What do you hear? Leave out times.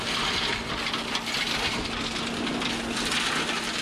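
Tractor-driven flail mower shredding pruned fruit-tree brush: a steady rushing clatter of flails smashing wood, with frequent cracks and snaps, over the tractor's engine running.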